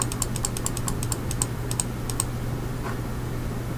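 Rapid clicking of computer keys, about eight clicks a second for roughly two and a half seconds, then stopping, over a faint steady low hum.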